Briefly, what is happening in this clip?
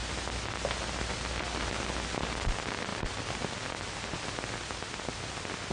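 Surface hiss and crackle of an old optical film soundtrack.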